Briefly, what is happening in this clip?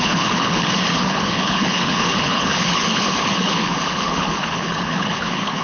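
Steady rush of whitewater on the Bashkaus River, a constant roar of moving water with a few faint short knocks.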